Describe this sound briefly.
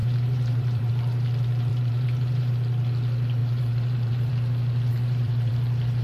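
Breaded cutlets sizzling as they shallow-fry in oil in a stainless steel skillet, over a loud, steady low machine hum.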